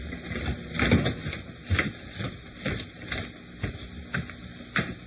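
A series of knocks and thuds, roughly two a second, over a low steady background.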